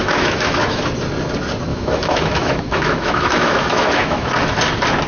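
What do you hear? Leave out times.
Plastic and paper wrapping of a sterile catheterisation pack crinkling and rustling in short, irregular bursts as the pack is pulled from its plastic bag and set down on a steel trolley.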